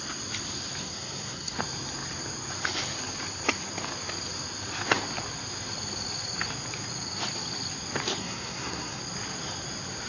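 Steady high-pitched drone of insects in forest undergrowth, with scattered light footsteps and crunches on leaf litter and soil every second or so.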